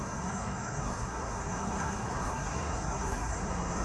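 Steady chorus of insects, a continuous high-pitched drone, over a faint low rumble, with one small click about three and a half seconds in.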